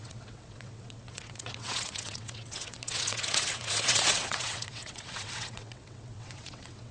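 Hand-mask sheet gloves crinkling and rustling as the gloved hands rub and move, loudest in a dense stretch about two and a half to four and a half seconds in.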